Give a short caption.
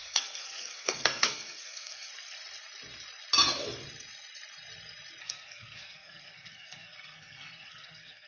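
Metal spoon clinking and tapping against a plate and pan as salt is knocked off into the mung beans.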